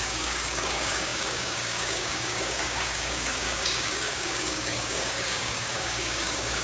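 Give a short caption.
Running water rushing steadily, an even hiss that holds the same level throughout.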